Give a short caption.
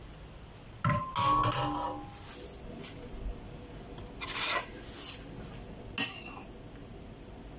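Metal ladle and spoon clinking against a ceramic soup bowl.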